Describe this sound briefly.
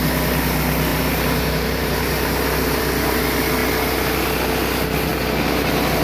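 Pressure washer running steadily while a 15-inch Surface Maxx surface cleaner sprays water onto concrete: a constant motor hum under the hiss of the spinning jets.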